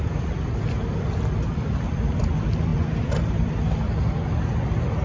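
Cadillac Escalade-V's supercharged 6.2-litre V8 idling steadily through a straight-piped exhaust, a low, even rumble.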